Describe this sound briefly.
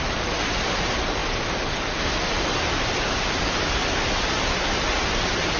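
Whitewater river rushing over boulders below a waterfall: a steady, unchanging rush of water.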